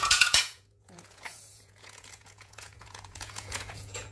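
Clear plastic packaging bags crinkling as they are handled. A loud burst of rustling cuts off suddenly a little over half a second in, followed by fainter, scattered rustles.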